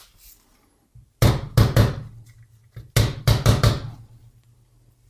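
A small plastic-faced hammer knocking on a 3D-printed plastic support to seat it fully onto the steel guide rails. It lands in two quick bursts, about three sharp knocks followed by about four more.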